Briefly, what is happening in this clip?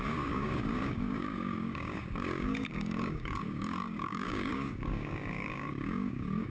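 Yamaha sport quad's engine revving up and down repeatedly while riding over sand, heard from the rider's helmet.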